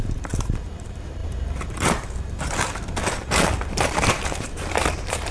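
Small plastic earring packet crinkling and rustling as it is handled, an irregular string of short crackles starting about two seconds in.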